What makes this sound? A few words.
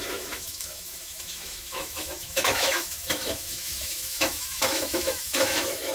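hiss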